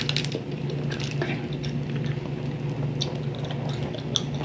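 Gum chewing close to the microphone: soft, wet, squishy mouth clicks at irregular intervals over a steady low hum.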